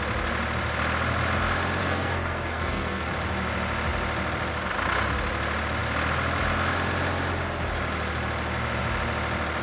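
Tractor engine running steadily at a low, even pitch.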